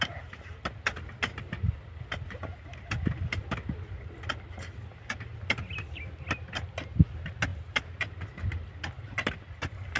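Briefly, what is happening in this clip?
Hand hoes striking and chopping into dry, freshly ploughed soil, many short sharp strikes in an irregular rhythm from several workers at once, over a steady low rumble.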